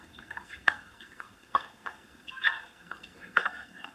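A pickleball rally: four sharp pocks of paddles striking the hard plastic ball, a little under a second apart.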